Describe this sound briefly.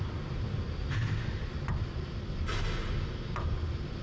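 Steady low hum of the robot cell with a few faint clicks.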